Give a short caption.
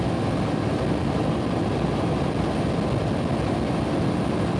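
Helicopter in steady flight, heard from inside the cabin: loud, unchanging engine and rotor noise with a steady whine over it.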